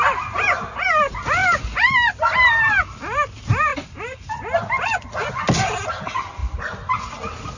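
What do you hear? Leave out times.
Week-old puppies whimpering and crying.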